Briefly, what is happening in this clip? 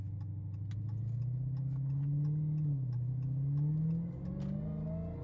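Supercharged 6.2-litre Hemi V8 of a 2016 Dodge Challenger Hellcat under hard acceleration, heard from inside the cabin in Track mode: the engine note climbs and drops back with each upshift of the automatic, with a faint supercharger whine rising alongside.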